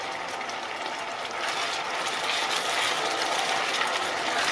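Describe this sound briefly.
Arborio rice frying in olive oil in a pan, sizzling and bubbling as a ladle of hot broth is added.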